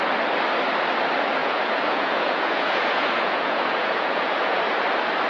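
Ocean surf washing steadily, an even hiss with no single breaker standing out.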